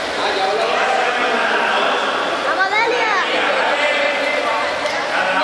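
Crowd of children chattering and calling out over one another, with a rising and falling shout about two and a half seconds in, echoing in an indoor pool hall.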